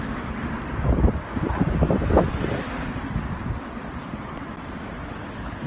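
Outdoor rumble of road traffic and wind on the microphone, swelling louder for about a second and a half around one and a half seconds in.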